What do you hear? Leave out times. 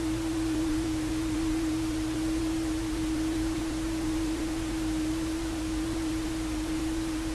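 Tibetan bell tone tuned to 'Venus', ringing out as steady pure tones, one low and one higher, faint and slowly fading.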